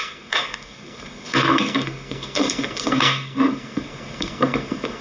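A series of sharp plastic clicks and taps as an ink pad case is opened and a stamp on a clear acrylic block is tapped onto the ink pad, the loudest taps about one and a half and three seconds in.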